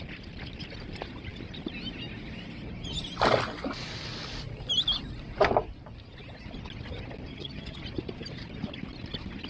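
Seabirds calling now and then over water lapping against a small boat's hull, with two short louder noises about three and five and a half seconds in.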